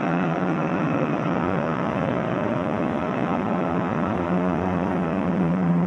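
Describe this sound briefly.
A city transit bus's diesel engine running as the bus drives past at close range, with steady street-traffic noise. The engine note shifts slightly as it moves.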